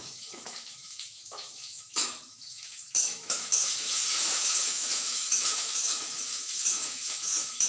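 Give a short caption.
A tadka of mustard seeds, cumin and curry leaves sizzling in hot oil in a steel kadhai, with a metal spatula knocking and scraping against the pan.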